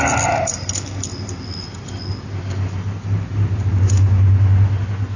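Small metal parts clicking and tinkling lightly as a tiny threaded lead screw is handled and fitted into a slotted metal block by hand, with one last click about four seconds in. A low hum swells and fades between about two and a half and four and a half seconds in.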